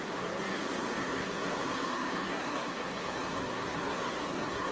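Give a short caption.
A 1976 Hoover Senior Ranger U4014 upright vacuum cleaner running on carpet with a steady motor whine.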